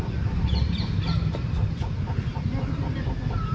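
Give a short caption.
Birds chirping in trees.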